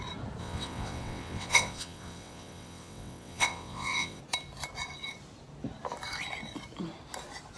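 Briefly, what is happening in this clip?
A metal spoon clinking and scraping against a bowl of pap while someone eats: irregular light taps, each with a short ring, coming in small clusters.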